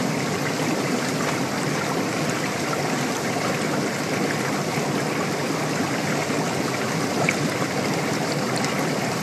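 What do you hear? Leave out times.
Hot tub jets churning the water into froth, a steady bubbling that does not let up.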